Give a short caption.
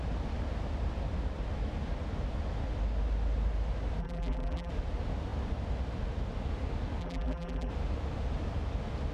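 Mountain river water rushing over rocks and shallows, a steady, even sound of flowing water.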